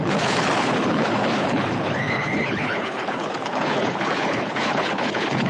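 Loud, dense din of galloping horses' hooves and sharp clatter, with a horse whinnying briefly a little over one and a half seconds in.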